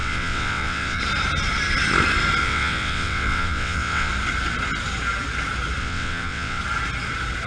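Cruiser motorcycle engine running steadily under way at road speed, with wind noise on the bike-mounted camera.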